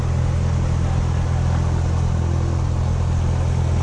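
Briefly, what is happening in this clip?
Cessna 172 SP's four-cylinder Lycoming IO-360 engine and propeller running steadily at low idle just after start, heard from inside the cockpit as a constant low drone.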